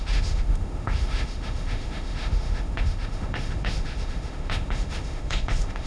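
Chalk writing on a blackboard: faint, scattered taps and short scratches as letters are written, coming more often in the second half.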